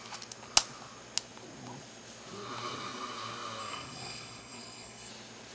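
A baby breathing through nose and mouth while sucking on an adult's finger, with two sharp clicks a little after half a second in.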